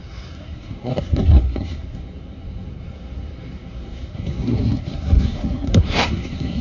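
Handling noise as someone moves about the boat: a few dull knocks about a second in, then more knocks and a short scraping, zip-like rasp about five and a half seconds in, over a faint steady hum.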